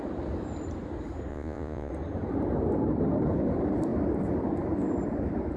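Blue Angels jet aircraft passing overhead: a rumbling jet roar that swells to a peak about two and a half seconds in, then fades.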